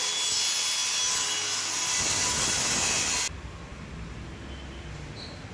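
Handheld circular saw cutting through a fibreboard sheet with a loud, steady noise that stops suddenly about three seconds in. A quieter low hum follows.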